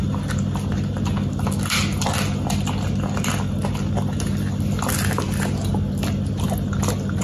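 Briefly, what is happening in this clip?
English springer spaniel crunching and chewing a raw chicken wing.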